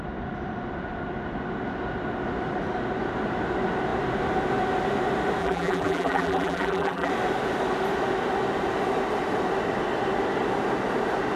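New York City subway train running through the station at speed on the express track without stopping. It grows louder over the first four seconds as it approaches, then holds a loud, steady run of wheels on rail with a faint hum.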